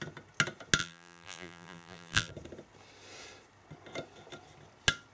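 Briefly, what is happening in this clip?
Scattered sharp metallic clinks and taps, about seven at irregular intervals, some with a short ring: loose screws and a hand tool knocking against a BMW 180A alternator's metal housing and the workbench while it is taken apart.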